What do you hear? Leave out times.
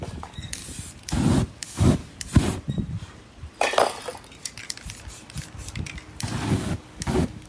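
Aerosol spray paint cans hissing in short bursts, mixed with crackling and crinkling of paper being handled and peeled off the painting.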